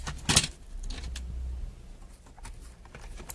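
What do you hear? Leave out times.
Irregular small clicks, taps and scrapes of plastic and circuit board being handled as a laptop motherboard is fitted into the notebook's plastic base.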